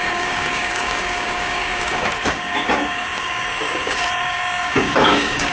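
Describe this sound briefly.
Electric truck-tire regroover running with a steady hum while its heated blade cuts new grooves into the worn rubber tread.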